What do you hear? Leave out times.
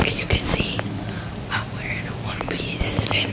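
Hushed whispering, with scattered short clicks and rustles.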